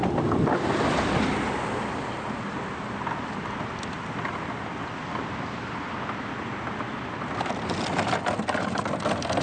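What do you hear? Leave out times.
Hard caster wheels of a foot-pushed wooden cart rolling over rough asphalt.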